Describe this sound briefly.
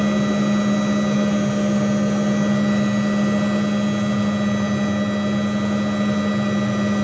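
Helicopter in flight heard from inside its cabin: a steady drone of engine and rotor, a strong low hum with several higher whining tones over it, unchanging throughout.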